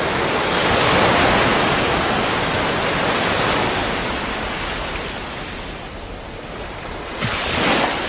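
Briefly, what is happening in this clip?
Ocean surf washing onto a sandy beach, swelling and fading in long surges.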